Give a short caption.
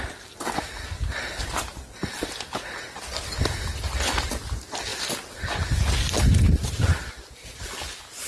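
Footsteps on a stony mountain path, a scatter of short crunches and scuffs.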